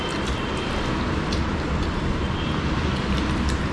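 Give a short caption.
Steady low background rumble, with scattered faint clicks and a few short, high chirp-like tones.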